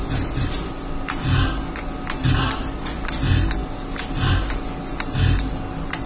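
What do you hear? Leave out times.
Book of Ra video slot machine playing spin after spin: a ticking reel sound with repeated low thumps and a dozen or so sharp clicks as the reels spin and stop.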